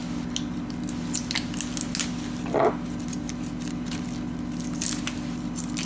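An eye pencil's cosmetic packaging being opened by hand: scattered light clicks and snips, a few at a time, with one brief louder sound about two and a half seconds in.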